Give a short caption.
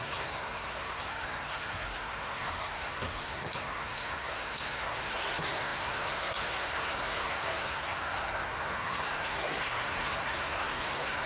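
Shower running: a steady hiss of falling water.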